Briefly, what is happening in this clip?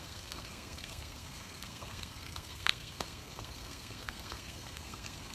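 Steady rain pattering.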